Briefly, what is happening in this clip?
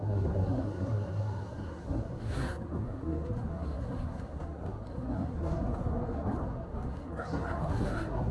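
Electric tram running along its track, heard from inside the car.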